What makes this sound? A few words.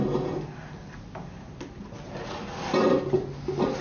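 blowing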